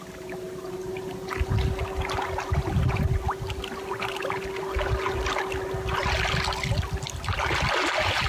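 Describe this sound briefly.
Shallow water lapping and splashing on the shore, with wind rumbling on the microphone and a faint steady hum underneath.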